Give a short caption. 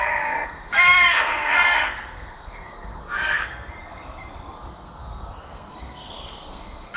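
Woodland birds calling and singing, with several louder calls standing out.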